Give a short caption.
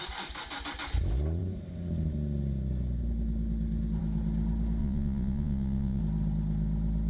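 A Nissan 370Z's 3.7-litre V6 through a Top Speed full dual exhaust system with a centre resonator. After a single thump.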